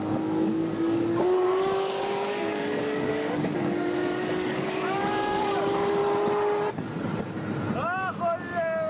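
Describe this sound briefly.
A car engine pulling hard under full throttle over steady road and wind noise.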